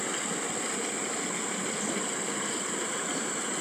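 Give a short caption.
Steady outdoor noise.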